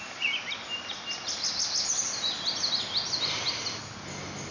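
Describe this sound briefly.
Songbirds singing in short, repeated chirping phrases, several overlapping, over a steady outdoor background hiss.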